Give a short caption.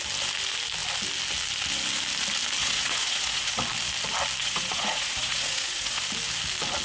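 Sliced carrot, sweet peppers and onion sizzling as they sauté in hot vegetable oil in a nonstick frying pan, with scattered clicks of a slotted spatula stirring them.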